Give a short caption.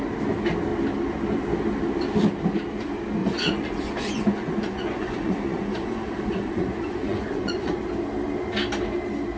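Running sound of a Nankai 8300 series and 12000 series electric train, heard at the gangway between the coupled cars: a steady low rumble with scattered clicks from the rail joints.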